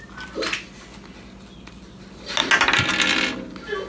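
A small hard object clatters onto a kitchen surface about two and a half seconds in: a sharp knock followed by about a second of quick rattling as it settles.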